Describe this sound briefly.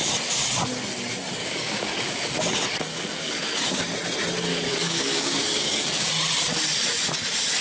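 Oxy-fuel cutting torch hissing steadily as it burns through the steel motorcycle frame, getting louder as it goes, with a few sharp clicks and cracks along the way.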